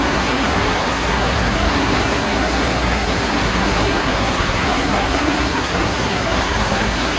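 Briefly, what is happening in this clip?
A small urban stream in flood after heavy rain, its muddy water rushing high and fast. It makes a loud, steady, unbroken rush.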